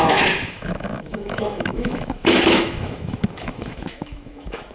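Airsoft gun shots echoing in a small indoor space: two sharp cracks in quick succession about halfway through, among light scattered clicks and knocks.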